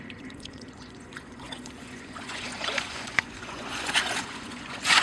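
Someone in waders wading through shallow pond water with broken skim ice floating on it: a few splashing, sloshing strides that get louder as he comes closer, the loudest near the end.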